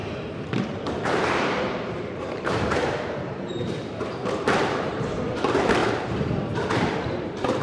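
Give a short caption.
Squash ball impacts: a string of irregular sharp thuds from racket hits and the ball striking the court walls, each ringing on in the hall's echo.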